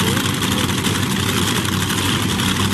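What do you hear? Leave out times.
Modified pulling tractor's engines running steadily at low speed, a loud even hum without revving.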